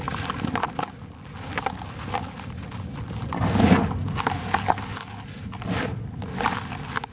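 Dry sand-and-cement lumps crushed by hand and fingers raking through loose cement powder: dense, irregular gritty crunching and crumbling, with a heavier crunch about three and a half seconds in.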